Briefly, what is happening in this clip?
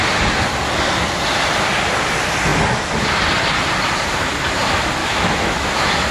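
Fire hose nozzle sending out a high-pressure water jet: a steady, unbroken rushing noise.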